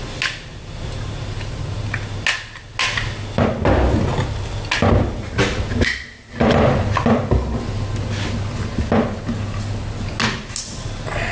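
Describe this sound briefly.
Irregular sharp clicks and knocks of a Bushmaster Carbon 15 rifle being reassembled by hand, its polymer upper and lower receivers and other parts clacking together as they are fitted.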